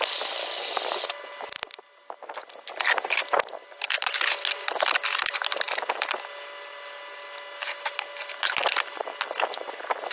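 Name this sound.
workshop handling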